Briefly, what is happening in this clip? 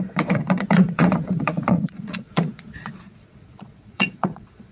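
Irregular clusters of sharp clicks and taps from buttons being pressed on a laptop and on a da Vinci Jr. 3D printer's control panel, with a low rumble under some of them.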